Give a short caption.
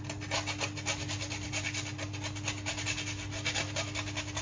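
Whole nutmeg grated on a small handheld metal grater: a run of quick rasping strokes with a few brief pauses.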